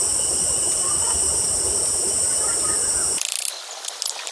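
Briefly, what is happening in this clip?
Wooden mallet knocking on a tool set into a tree trunk, cutting in toward a wild honeybee nest. There are two knocks.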